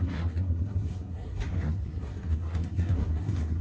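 Open-air swap meet crowd ambience: faint voices of shoppers over a steady low rumble.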